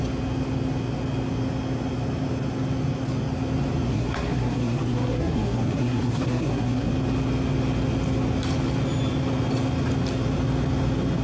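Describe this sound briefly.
Steady mechanical hum of a commercial kitchen's exhaust hood and equipment, with a few light clinks of metal tongs against the pan and plate.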